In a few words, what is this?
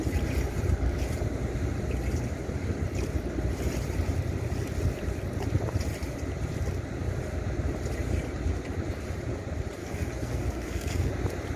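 wind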